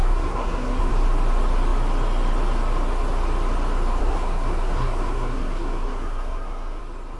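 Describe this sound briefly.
Car driving slowly on a concrete road, heard through a dash cam inside the cabin: a steady low engine and road rumble with an even hiss.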